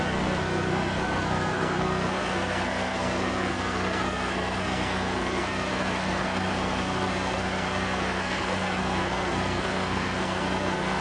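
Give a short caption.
Engine of a high-pressure drain jetter running steadily, with a hiss of water jetting through the pipe.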